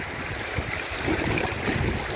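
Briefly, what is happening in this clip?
Wind buffeting the microphone over the steady wash of the sea.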